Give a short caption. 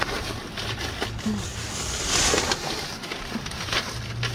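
Plastic bags, bubble wrap and cardboard rustling and crinkling as trash is shifted about in a dumpster, with scattered knocks.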